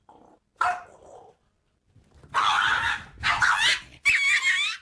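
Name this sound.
dog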